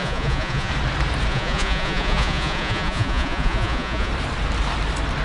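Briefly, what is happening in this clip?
Road traffic noise: a steady low engine rumble under a dense hiss of passing vehicles.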